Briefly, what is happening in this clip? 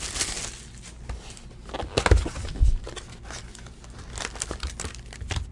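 Plastic shrink wrap being torn and peeled off sealed trading-card boxes and crumpled by hand, in irregular crackling rips. A couple of low thumps come as the boxes are handled.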